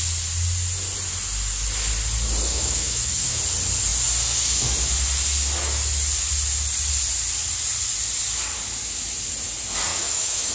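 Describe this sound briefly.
Steady high hiss of air moving through a spray-paint booth, with a low rumble that comes and goes.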